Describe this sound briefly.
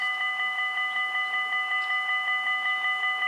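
A car passes the level crossing.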